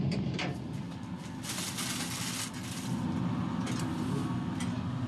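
Aluminium foil crinkling as it is folded back up around the meat, most strongly for about a second near the middle, with a few light clicks and knocks.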